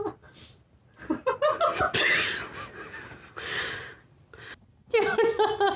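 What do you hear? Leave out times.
A person laughing in breathy, wheezing bursts.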